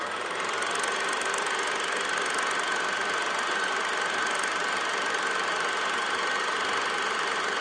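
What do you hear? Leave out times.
A click.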